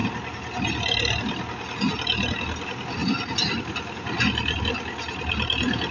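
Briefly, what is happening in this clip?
Belarus MTZ-82 tractor's four-cylinder diesel running steadily under load while it drives a small square baler.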